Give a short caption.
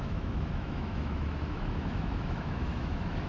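Steady road traffic on a multi-lane city street: passing cars.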